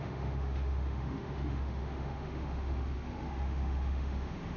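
Steady low hum inside a stopped diesel railcar, its engine idling.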